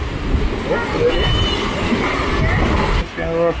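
Wind buffeting the microphone with an uneven low rumble, under faint background voices; a man's voice comes in close near the end.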